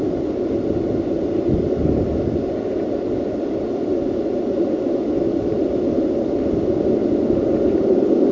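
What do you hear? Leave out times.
Steady rolling rumble of a departing freight train of tank wagons running away down the track.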